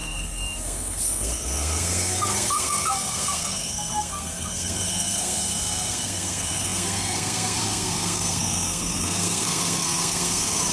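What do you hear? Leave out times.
Lonking wheel loader's diesel engine running under load while it digs and lifts its bucket, its pitch rising and falling a few times as it works.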